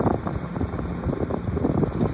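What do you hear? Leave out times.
John Deere 410D backhoe's diesel engine running under hydraulic load while the backhoe boom is worked, with a couple of sharp clunks.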